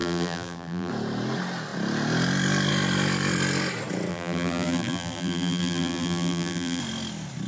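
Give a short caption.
Kazuma Falcon 150 quad's engine revving up and down again and again as it is ridden hard.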